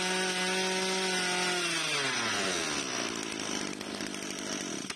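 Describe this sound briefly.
Small 26 cc two-stroke brush cutter engine running.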